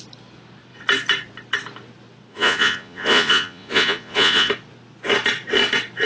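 Scissors snipping through T-shirt fabric while cutting a strip across it, with a run of short, crisp snips about two or three a second. The snipping begins about a second in.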